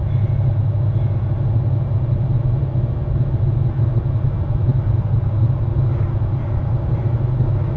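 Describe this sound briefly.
Steady low rumble.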